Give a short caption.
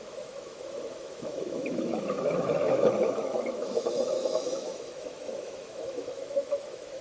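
Scuba regulator breathing underwater, four slow breaths. Each has a faint hiss on the inhale.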